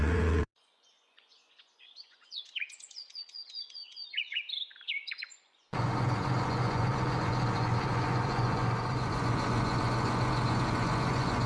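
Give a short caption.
A tractor engine sound, laid on as an effect, runs steadily.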